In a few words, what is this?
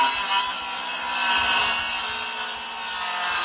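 circular saw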